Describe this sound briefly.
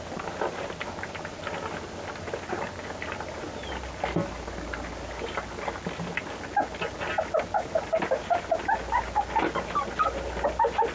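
Puppies eating dry kibble from a metal pan: scattered clicks and crunches throughout.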